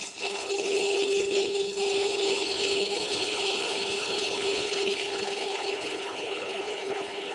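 Bowl gouge cutting a cedar of Lebanon cube spinning on a wood lathe. The tool is still cutting a lot of air between the cube's corners, which gives a steady scraping hiss over a humming note. The cut begins just after the start and stops abruptly at the end.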